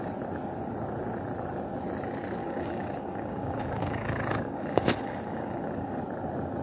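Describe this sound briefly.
Domestic cat purring steadily right against the microphone.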